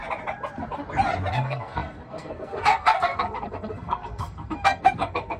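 Gamecocks in wire pens clucking, with a rooster crowing near the end and sharp steps on the dirt path between the pens.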